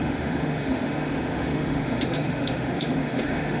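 Steady, faint background noise with a few light clicks from about two seconds in, the sound of a chrome-vanadium steel crowfoot wrench being handled.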